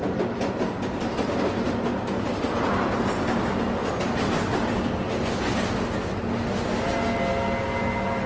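A train running at a railway station with a clattering rhythm of clicks over a steady rumble; a set of steady tones joins about seven seconds in.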